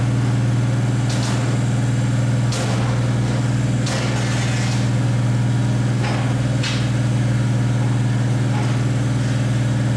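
Hydraulic guillotine plate shear idling, its pump motor giving a steady low hum. Several short clanks and scrapes come from the steel plate being slid into place under the hold-down feet.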